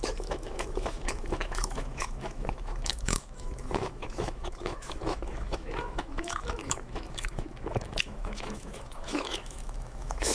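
Close-miked biting and chewing of sauced pork large intestine: a dense run of short mouth clicks and smacks as she bites, pulls and chews the chewy casing.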